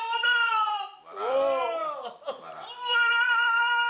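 An elderly man singing in a high, strained voice: a long held note, then a bending, wavering phrase in the middle, then another long held note near the end.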